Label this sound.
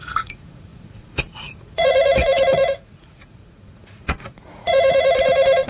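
telephone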